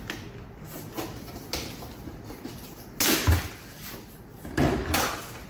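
A hard plastic carrying case being unpacked by hand: a packing sheet rustles loudly as it is pulled off, then the case is set down on a wooden workbench with a knock and a few sharp clicks follow as its front latches are worked.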